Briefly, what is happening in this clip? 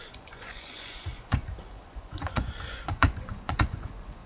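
Keystrokes on a computer keyboard: a handful of separate key presses, spaced irregularly.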